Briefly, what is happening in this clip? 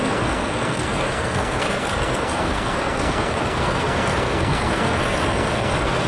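Steady, even noise of heavy road traffic on a busy street, mixed with the rolling noise of riding along a bike lane beside it.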